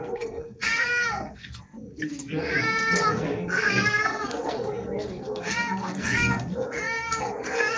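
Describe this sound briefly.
A dog whining over and over.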